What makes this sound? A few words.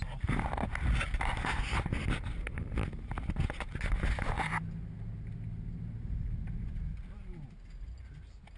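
car interior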